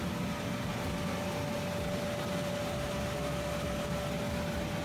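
Electric blower running steadily, keeping the commercial inflatable bounce house inflated: an even rush of air with a steady hum.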